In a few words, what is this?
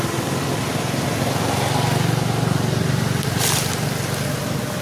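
vehicle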